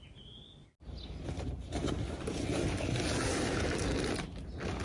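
A canvas tote bag being handled and set on a table: rustling and scuffing of the fabric with a few soft knocks, starting about a second in and loudest around the middle. Before that comes a faint short high chirp.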